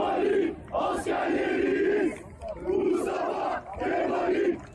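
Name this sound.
crowd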